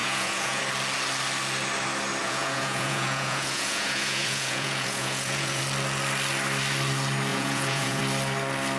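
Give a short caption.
Cessna Corvalis's six-cylinder piston engine and propeller at take-off power during the take-off roll.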